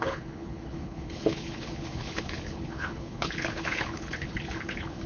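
Boiled rice noodles and their hot water poured from a pan into a plastic strainer over a wooden bowl, the water splashing and draining through, with a sharp knock about one and a half seconds in.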